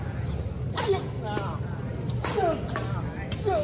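Badminton rackets striking a shuttlecock in a rally: sharp smacks every second or so, the loudest about a second in, with a low background hum throughout.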